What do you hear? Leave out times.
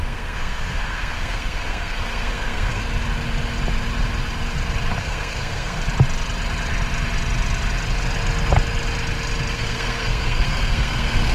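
CAT 262D skid steer's four-cylinder diesel engine idling steadily.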